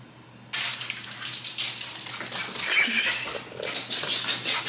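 A set of keys jingling, with a small dog reacting excitedly, because to it the sound of the keys means going outside. The jingling starts suddenly about a second in and is loudest around three seconds.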